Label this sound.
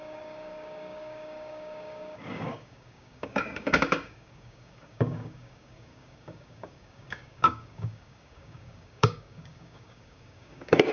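coffee machine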